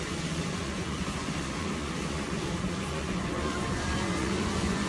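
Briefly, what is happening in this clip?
A car's engine pulling hard, heard from inside the cabin.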